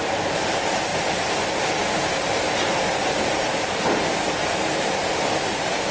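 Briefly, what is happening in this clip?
Steady rushing air noise in a paint spray booth while a compressed-air spray gun sprays chrome coating, with a faint steady hum running under the hiss.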